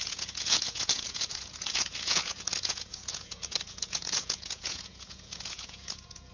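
Shiny plastic trading-card pack wrapper crinkling as it is torn open by hand and the card pulled out: dense crackling for about five seconds, then dying down.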